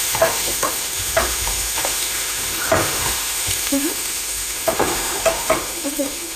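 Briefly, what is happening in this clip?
Soaked rice hitting hot butter and toasted noodles in a steel pot.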